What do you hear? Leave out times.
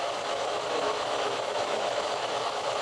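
A steady hiss like static.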